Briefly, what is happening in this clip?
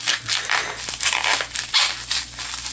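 Plastic bubble wrap crinkling and tearing as a shipped hatching egg is unwrapped by hand.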